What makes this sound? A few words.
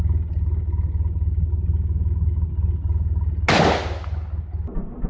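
rifle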